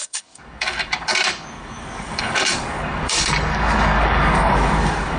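Several sharp metallic clinks of a steel hex bolt being set down on a steel plate and tried in its freshly drilled hole, over a low background rumble.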